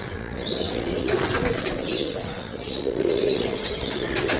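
Tippler pigeons cooing softly, with a brief run of quick clicks near the end.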